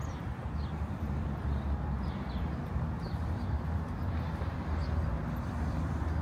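Outdoor town street ambience: a steady low rumble with a few faint, short high chirps scattered through it.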